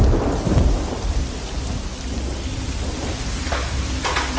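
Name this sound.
thunderstorm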